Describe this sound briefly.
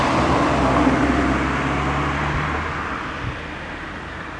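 Roadside traffic noise.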